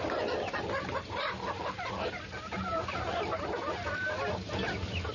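A flock of chickens clucking, with many short overlapping calls, as they peck at food in a trough feeder.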